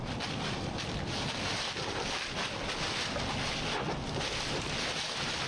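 Wind gusting through the woods: a steady rushing hiss that swells and dips, with wind buffeting the microphone.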